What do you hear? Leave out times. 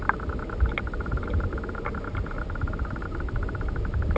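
Muffled underwater stream ambience heard through a submerged camera.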